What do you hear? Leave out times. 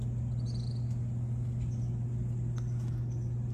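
A steady low hum runs throughout.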